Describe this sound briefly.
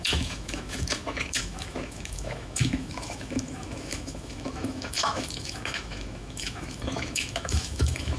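Close-up eating sounds: a mouthful of rice and chicken rica-rica being chewed, giving an irregular run of short wet clicks and smacks.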